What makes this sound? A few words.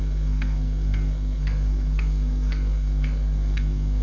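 ticking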